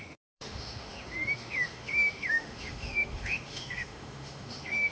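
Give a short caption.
Rufous-bellied thrush (sabiá-laranjeira) singing: three phrases of quick, clear whistled notes with short pauses between them.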